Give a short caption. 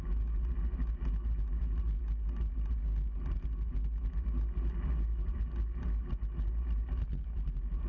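Steady low wind rumble on a handlebar-mounted GoPro Hero3 as a bicycle rolls along a road, mixed with tyre and road noise.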